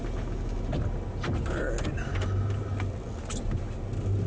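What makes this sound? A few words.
truck engine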